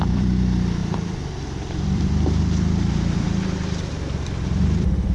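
A four-wheel-drive vehicle's engine running at low revs as it crawls over a rough dirt trail. It dips twice as the throttle eases and picks up again about five seconds in, with a few faint knocks over it.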